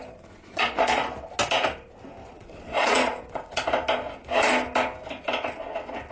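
Metal clinks and scrapes of a wrench on the brass union nut of a gas water heater's heat exchanger pipe as the nut is loosened: a series of sharp clanks, loudest about three seconds in and again just before five seconds.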